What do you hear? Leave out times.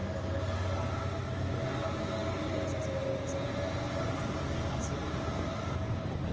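Heavy diesel dump truck pulling uphill past close by.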